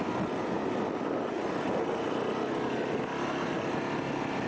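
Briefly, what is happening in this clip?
Yamaha ATV engine running steadily while riding a rough dirt track, heard from on board, its note rising and falling a little with the throttle.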